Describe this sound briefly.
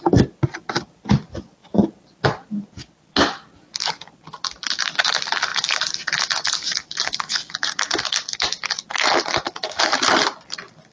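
Hockey card foil packs handled on a table: several sharp taps and clicks.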